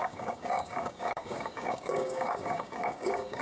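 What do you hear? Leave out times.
Hands kneading raw chicken pieces with turmeric in a steel bowl.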